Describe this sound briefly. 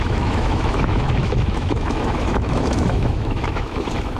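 Wind buffeting the microphone and the rumble of mountain bike tyres rolling over a gravel trail, with scattered knocks and rattles from the bike over the bumps.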